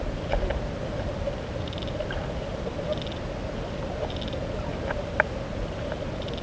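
Underwater river ambience heard through a camera's waterproof housing: a steady hiss and hum, with a faint short buzz repeating about every second and a few sharp clicks, the loudest about five seconds in.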